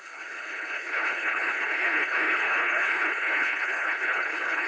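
Receiver static hiss from a Cobra 2000 GTL CB radio on lower sideband: open band noise with no station transmitting. It swells up over about the first second, then holds steady.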